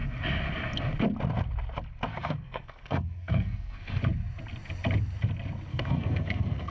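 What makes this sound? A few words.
surf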